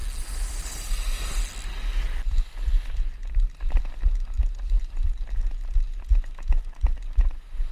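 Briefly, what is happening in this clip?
Wind buffeting the microphone in gusts.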